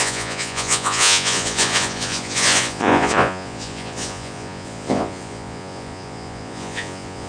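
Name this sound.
handling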